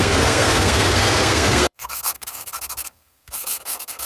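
Rubbing, scratchy noise: an even rush for nearly two seconds, then short scratchy stretches broken off by abrupt cuts.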